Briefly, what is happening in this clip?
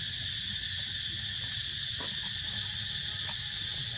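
Steady, unbroken high-pitched chorus of insects, in several even layers of pitch, over a low rumble, with a few faint clicks.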